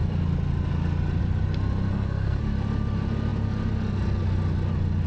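ATV (quad bike) engine running steadily as the quad rides along a forest track.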